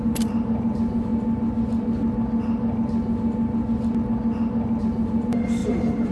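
A steady low droning hum with a held tone that never changes in pitch, and a single click near the end.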